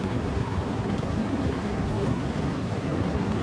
Soundscapes > Nature
AMB RAIN WIND BAD WEATHER kengwai cct
Bad weather recorded on my doorstep (21/01/21 at 22h55). Recorded by two LOM MicroUsi and a Sound Devices Mixpre6
SOUNDSCAPE, WEATHER, RAIN, AMBIENT, FIELD, WIND